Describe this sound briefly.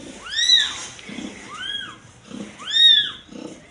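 Newborn kittens mewing.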